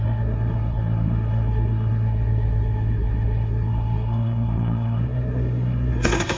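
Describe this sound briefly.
Mini excavator engine running steadily, its pitch shifting as the hydraulics take load. Over it come short bursts of hammering from a hydraulic rock breaker driving a timber fence post.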